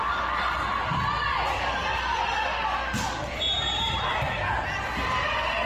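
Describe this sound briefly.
Volleyball rallies in a large gym: the ball struck and hitting the hard court in scattered sharp thuds, over continuous chatter and calls from players and spectators.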